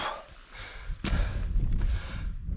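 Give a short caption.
Footsteps on loose rock, with stones clicking underfoot, as a hiker climbs a steep scree path.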